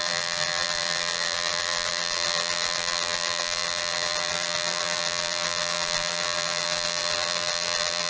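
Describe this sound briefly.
Cordless drill spinning a 1/16-inch bit, pre-drilling a pilot hole into painted wood window molding at slow speed.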